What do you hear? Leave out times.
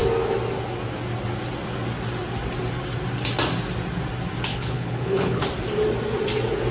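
Elevator car with a steady mechanical hum.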